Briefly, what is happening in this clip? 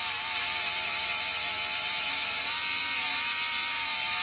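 Small Harbor Freight rotary tool running steadily with a polishing wheel, buffing scratches out of a gold tooth grill. Its high whine shifts in pitch a few times.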